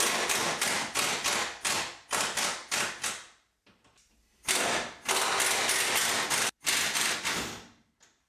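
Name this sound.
impact wrench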